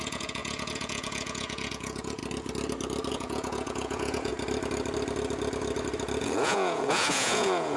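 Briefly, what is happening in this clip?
Yamaha R6 inline-four engine idling steadily.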